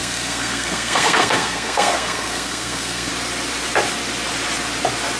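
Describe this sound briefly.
Wooden spoon stirring and scraping sliced potatoes, kielbasa and sauerkraut around a frying pan over a steady sizzle of frying sausage fat.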